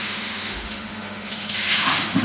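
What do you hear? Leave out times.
Kitchen tap running into a stainless-steel sink while a plastic bowl is rinsed under the stream.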